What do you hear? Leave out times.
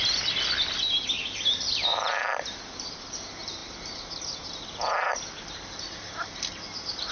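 Green frogs (water frogs) croaking.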